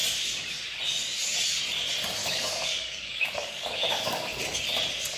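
Budgerigar chattering in a small wire cage, with a few light clicks and rattles as the cage is handled.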